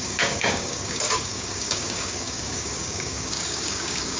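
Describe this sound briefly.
Onion bhajis deep-frying in a wok of hot oil: a steady, high sizzle with occasional sharp clicks.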